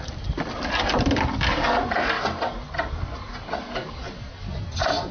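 Footsteps on wooden deck boards: an irregular run of clicks and creaks, with a sharper knock near the end.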